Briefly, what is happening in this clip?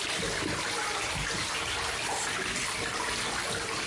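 Steady, faint sound of running water trickling, with a few small ticks on top.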